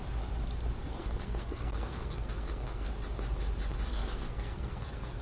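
Charcoal pencil scratching on sketchbook paper in quick, short, faint shading strokes.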